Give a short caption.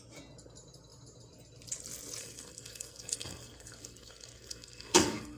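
Wooden spoon stirring and mashing wet rice in a granite-coated pot, with scrapes and scattered knocks against the pot.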